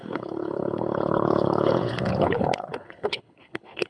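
A child's voice held in one long, muffled call underwater, heard through a waterproofed action camera, lasting about two and a half seconds. A few short splashes follow near the end as the camera breaks the surface.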